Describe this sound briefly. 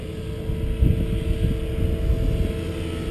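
Align T-Rex 550E electric RC helicopter in flight: a whine from its motor and rotor blades that shifts in pitch and loudness as it manoeuvres.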